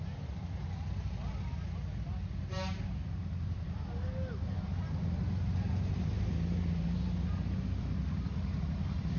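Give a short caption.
Parade vehicles driving slowly past at close range, led by a classic air-cooled VW Beetle.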